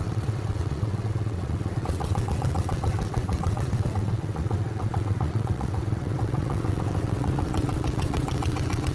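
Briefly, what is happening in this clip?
Single-cylinder diesel engine of a three-wheeled công nông farm truck chugging steadily under load as it tows a small excavator.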